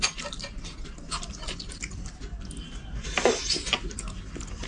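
Spoon and fork clinking and scraping on dishes as food is served out, small clicks coming throughout, with a brief louder rustle about three and a half seconds in.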